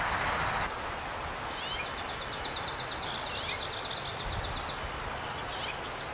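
A songbird singing a rapid, high, dry trill, twice, the second one about three seconds long, with other birds giving short chirps. A steady rushing background noise stops about half a second in.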